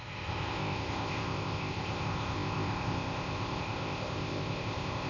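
A steady droning hum like a running engine, made of several steady tones, growing a little louder in the first second and then holding level.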